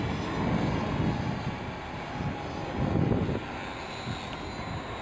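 Radio-controlled Skytrainer model airplane flying overhead, its motor and propeller giving a faint steady whine. Low rumbling gusts, most likely wind on the microphone, run underneath and are loudest about two and a half seconds in.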